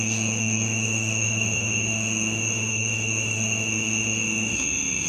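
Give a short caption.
Night insects buzz steadily at two high pitches.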